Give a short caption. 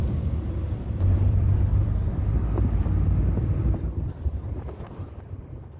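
City bus rumbling along, heard from inside the cabin: steady low engine and road noise.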